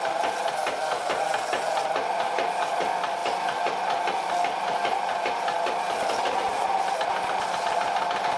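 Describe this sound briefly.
Foot-powered treadle lathe running, a steady fast mechanical clatter and whir.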